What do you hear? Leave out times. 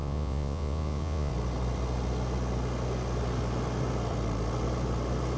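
JCB backhoe loader's diesel engine running steadily under load while the machine works soil.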